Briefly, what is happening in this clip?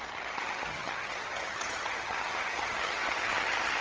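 Audience applause, breaking out suddenly and continuing steadily as sustained clapping.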